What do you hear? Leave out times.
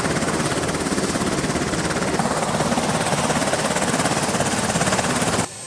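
Navy MH-60 Seahawk helicopter running on a carrier deck: its engines and turning rotor make a steady, dense noise.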